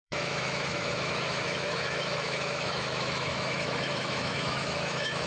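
KisanKraft KK-IC-212P power weeder's 7 hp four-stroke engine running steadily at working speed while its rotary tines till dry soil. The sound sets in abruptly a moment in.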